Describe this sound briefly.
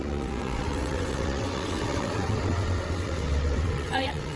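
Front-loading garbage truck's engine running as the truck drives up close, a steady hum with low rumble.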